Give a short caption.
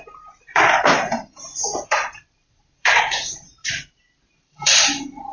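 A series of irregular knocks and clattering rattles from hard objects being handled.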